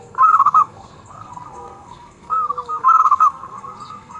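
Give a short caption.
Zebra dove (perkutut) cooing in repeated rolling phrases.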